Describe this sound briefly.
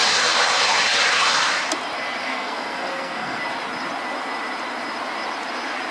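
Loud rush of a TAROM ATR 42's turboprop engines and propellers as it rolls down the runway after landing, building to a peak.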